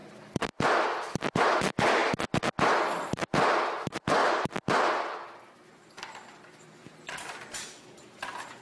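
Handgun fired in a rapid string of about a dozen shots over some four seconds, each shot ringing on in the echo of an indoor range. A few fainter single shots follow near the end.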